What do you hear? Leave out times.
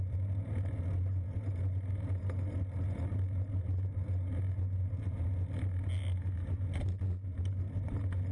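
Steady, loud low rumble from a seat-post-mounted GoPro in its housing on a moving bicycle: wind on the microphone and road vibration coming up through the mount.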